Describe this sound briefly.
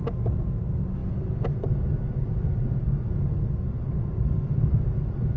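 Car engine and road noise heard from inside the cabin while driving.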